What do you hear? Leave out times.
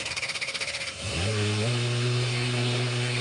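Excavator's diesel engine being started.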